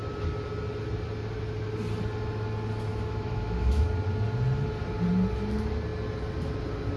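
Cabin noise inside a 2023 New Flyer XE40 NG electric bus on the move: a steady hum and road rumble, with a whine that rises in pitch from about halfway through as the bus gathers speed.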